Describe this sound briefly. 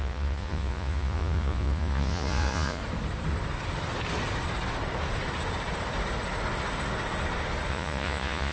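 Log flume ride in motion: a steady rush of water and air noise over a low rumble.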